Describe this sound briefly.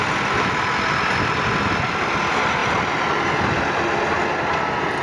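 Tractor-drawn potato digger at work: the tractor's diesel engine running under load with the rattling clatter of the harvester's chain conveyor lifting soil and potatoes.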